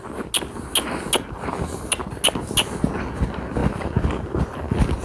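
A ridden horse trotting on arena sand. A string of sharp clicks comes about two to three a second through the first half, then softer, duller hoof thuds.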